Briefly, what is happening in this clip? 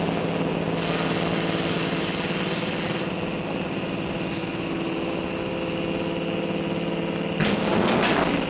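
Inside a Sydney R set double-deck electric train car: a steady, even hum of onboard electrical equipment.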